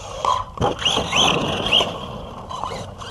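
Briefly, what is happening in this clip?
Arrma Big Rock electric RC monster truck being driven hard over dirt and grass: motor whine and tyre scrabble rising and falling with the throttle, broken by sharp knocks and scrapes from jumps and landings.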